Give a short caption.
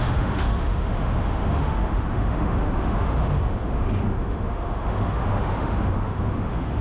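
Steady wind noise on a bicycle-mounted camera's microphone while riding, with car traffic passing on the street alongside. The traffic swells a few times as vehicles go by.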